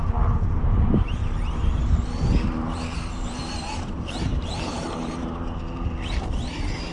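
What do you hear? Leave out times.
Traxxas Sledge RC truck driving over sand, its brushless electric motor whining at a steady pitch, over a heavy low rumble of wind on the microphone.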